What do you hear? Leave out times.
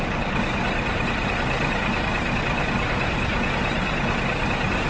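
Land vehicles running, heard in two clips.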